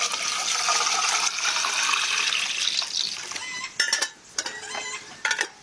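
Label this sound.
samovar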